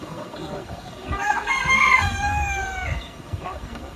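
A rooster crowing once: a single long call of about two seconds that starts a little over a second in and sags in pitch at its end.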